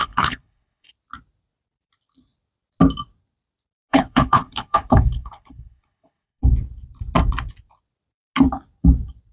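Wooden spatula knocking and scraping against a glass bowl while stirring glitter, beads and liquid for slime: short clusters of taps and clinks with silent gaps between them.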